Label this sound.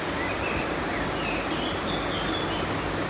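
ambience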